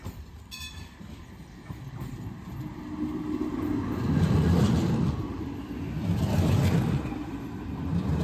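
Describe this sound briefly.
Croydon Bombardier CR4000 tram running along the track.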